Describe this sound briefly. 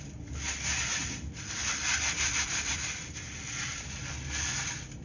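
Dry cement crumbs rubbed by hand against the wire mesh of a round metal sieve.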